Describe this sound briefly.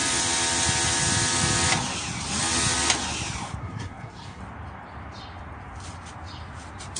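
Black & Decker BXPW1300 electric pressure washer running in spells, its motor and pump starting and stopping several times as the spray gun trigger is worked, with the hiss of the water jet while it runs and the motor pitch gliding up and down at each start and stop.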